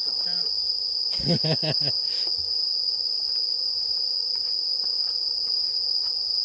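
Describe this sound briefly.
A steady, high-pitched chorus of night-singing insects, unbroken throughout.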